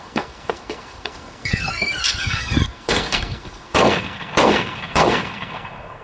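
Soft steps at first, then a brief high chirping, and in the second half three loud gunshots about 0.6 s apart, each with a ringing tail, the first two preceded by sharper cracks.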